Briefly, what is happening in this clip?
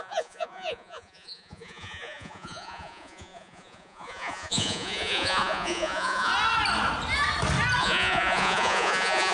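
Volleyball rally on a hardwood gym court, echoing in the hall.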